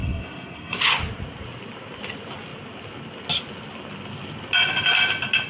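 Metal tongs scraping and clicking against a stainless steel wok as stir-fried noodles and vegetables are tossed, a few separate strokes over a steady hiss. About four and a half seconds in, a louder ringing metallic clatter.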